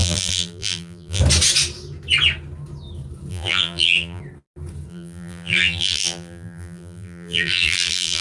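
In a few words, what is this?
budgie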